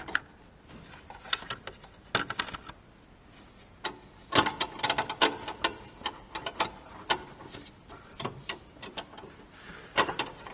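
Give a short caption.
Ratcheting spanner clicking in quick runs with short pauses between strokes as the lower nut of a drop link is worked loose.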